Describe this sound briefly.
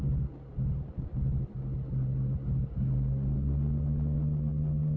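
Yamaha MT-09 motorcycle's inline three-cylinder engine and exhaust running at steady throttle on the move.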